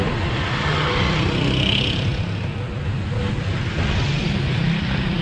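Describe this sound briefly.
Street traffic heard from a moving bicycle: motorbike and car engines running and passing, with wind and road rumble on the microphone.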